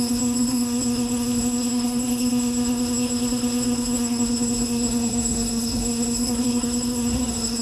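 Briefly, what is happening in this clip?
Quadcopter's electric motors and propellers whining steadily at one pitch, heard from the camera on board.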